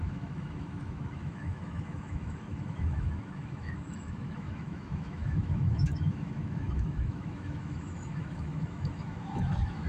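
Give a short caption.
Road noise inside a moving car's cabin: a steady low rumble of tyres and engine, with a faint hum.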